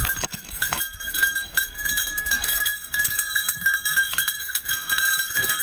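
Goats and a person moving about a farmyard: scattered footsteps and knocks. A steady high ringing tone runs underneath.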